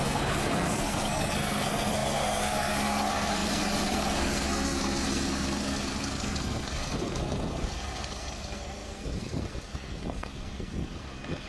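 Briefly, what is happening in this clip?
AgustaWestland turbine helicopter running at full power for takeoff: a high turbine whine over the heavy beat of the rotor as it lifts off the pad.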